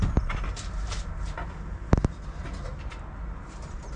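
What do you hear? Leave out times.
Several knocks and clatter as a homemade wood-and-metal bird feeder is handled and set down on a board.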